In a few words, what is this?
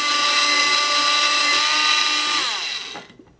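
immersion blender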